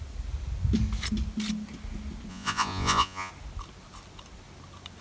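A few short clusters of sharp clicks and plastic crackling from hands handling a bottle of two-stroke oil, with a faint low hum for a second or so.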